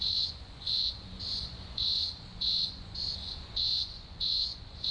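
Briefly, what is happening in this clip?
Chorus of green grocer cicadas (Cyclochila australasiae) singing.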